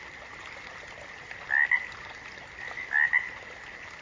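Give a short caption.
Frogs calling.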